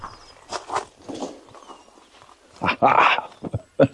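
A few footsteps crunching on gravel, the loudest near the end, with faint bird chirps behind them.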